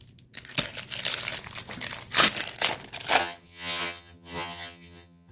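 A football card wax pack being torn open by hand, its wrapper crinkling in a run of short, irregular rustles.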